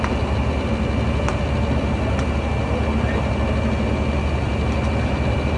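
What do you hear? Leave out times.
Steady machinery hum with a constant high-pitched whine over it, unchanging throughout, with a few faint clicks now and then.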